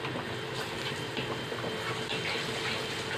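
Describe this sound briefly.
Minced garlic frying gently in a little oil in a nonstick pan, still pale before it starts to colour, with a soft steady sizzle. A wooden spatula stirs it, giving a few light taps and scrapes against the pan.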